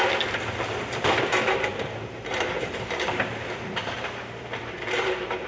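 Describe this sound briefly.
Bobcat mini excavator's diesel engine running steadily while its bucket knocks down a brick wall. Repeated crashes and clatter of falling brick, wood and debris.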